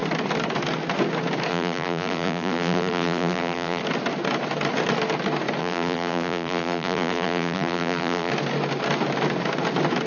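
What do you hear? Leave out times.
Steady rain pattering on a car's roof and windscreen, a dense patter of many small drops.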